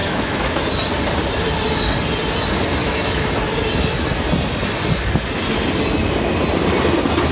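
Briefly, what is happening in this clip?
Freight train of hopper and gondola cars rolling past, a steady rumble with wheels clacking over the rail joints.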